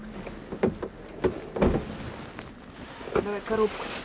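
Plastic protective sheeting rustling and a few knocks of plastic cab trim being handled, the loudest knock about two seconds in. A brief bit of voice near the end.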